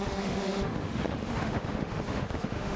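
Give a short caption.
Small quadcopter drone's electric motors and propellers buzzing steadily, heard from the drone's own camera.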